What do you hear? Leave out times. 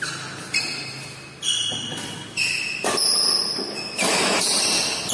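Badminton rally: rackets striking a shuttlecock, each hit a sharp smack echoing in a large hall.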